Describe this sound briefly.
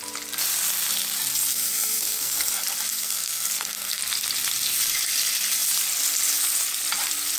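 Salmon fillets sizzling in hot olive oil in a frying pan, with scrapes and taps of a metal spatula as they are turned.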